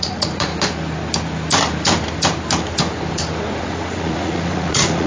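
A hammer striking a steel hex key set into a plug on an excavator's hydraulic main control valve block: about a dozen sharp strikes in quick, uneven succession, then a pause and one more strike near the end, over a steady low hum.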